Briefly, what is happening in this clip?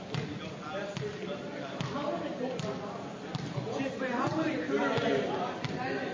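Volleyballs being struck and bouncing on a hard sports-hall floor: irregular sharp slaps and thuds in a large indoor hall, over players' voices calling and chatting.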